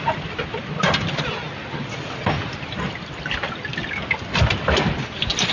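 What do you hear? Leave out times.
Scattered small knocks and taps on a wooden outrigger boat as a fishing hand line is handled.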